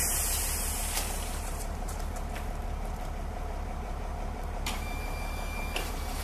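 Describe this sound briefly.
A Braun wheelchair lift on a school bus being run from its hand control, over a steady low hum.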